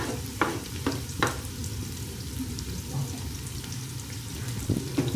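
Chopped onions sizzling steadily in hot cooking oil in an aluminium pot, with a few sharp clicks of a spatula scraping minced garlic off a wooden cutting board into the pot.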